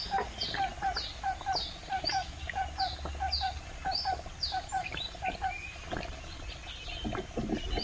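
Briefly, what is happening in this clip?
Birds calling from the riverside: a rapid, unbroken run of short high chirps.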